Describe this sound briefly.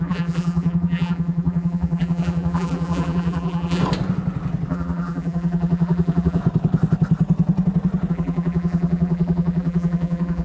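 Yamaha R15 V3's single-cylinder engine idling with an even, steady beat, warm after about an hour of riding.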